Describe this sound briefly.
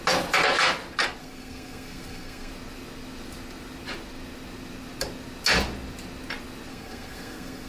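Hands working a bar clamp and metal setup blocks on an aluminium radiator.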